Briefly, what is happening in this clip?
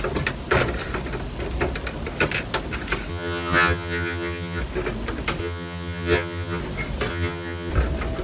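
Irregular clicks and knocks of the plastic casing and internal parts of an opened Samsung ML-1660 laser printer being handled during disassembly.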